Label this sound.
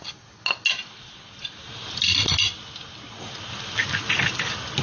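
fork and bowl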